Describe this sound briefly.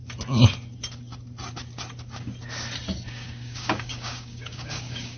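A hand groping among engine parts beside the turbo pedestal: faint clicks and rustles of handling over a steady low hum.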